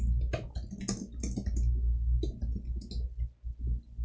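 Computer keyboard being typed on: irregular runs of key clicks, over a low steady hum.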